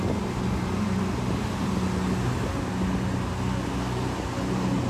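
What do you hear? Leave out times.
Steady rush of ocean surf breaking on the beach, with a low steady hum running underneath.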